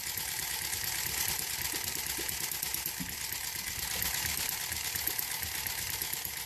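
Homemade miniature vertical-twin four-stroke engine running fast and steady on white gas, with its ignition timing being shifted by hand. It gets somewhat louder in the middle of the adjustment and eases back near the end.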